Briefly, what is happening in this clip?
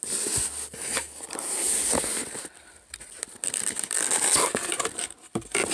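Cardboard box being opened and handled by hand.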